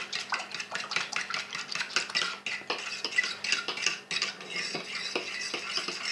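A utensil whisked briskly through egg and milk in a plastic mixing bowl, tapping and scraping against the bowl several times a second as the liquid is mixed.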